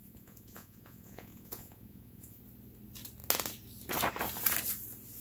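Soft rustles and scrapes from a paper picture book being handled and held up, clustered in the second half over a quiet room.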